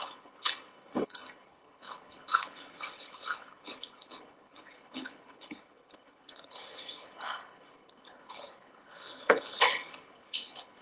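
Close-miked chewing and wet mouth sounds of people eating steamed momo dumplings, in irregular smacks and squishes, with a louder cluster about nine and a half seconds in.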